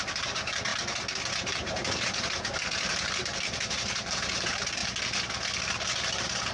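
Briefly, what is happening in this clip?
Twin radial piston engines of a B-25 Mitchell bomber running steadily at low power on the ground, a dense rapid crackle over a low drone.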